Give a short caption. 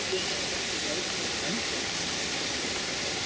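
Steady, even hiss of outdoor background noise, with faint voices talking in the distance now and then.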